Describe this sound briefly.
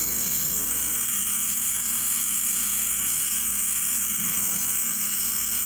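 Iwata CM-SB airbrush spraying.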